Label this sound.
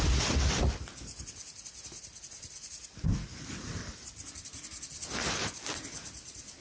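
rubbing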